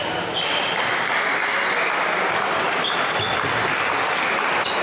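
Table tennis rally: the ball clicking sharply off bats and the table again and again, with more ball clicks from neighbouring tables and a steady rush of hall noise behind.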